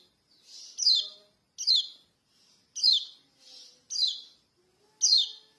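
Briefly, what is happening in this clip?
Fledgling yellow white-eyes (kecial kuning) calling for their parents.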